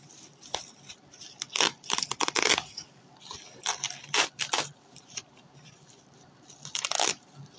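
Packaging being torn open and crumpled by hand: short bursts of tearing and crinkling, loudest about two seconds in, with a few more around four to five seconds and another near the end.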